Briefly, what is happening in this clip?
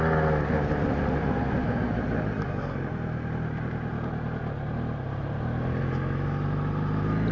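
Kawasaki Z1000's inline-four engine through an aftermarket 4-into-1 exhaust, riding.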